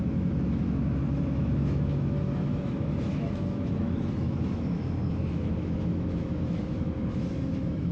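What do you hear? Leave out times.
Alexander Dennis Enviro300 single-deck bus under way, heard from inside the passenger saloon.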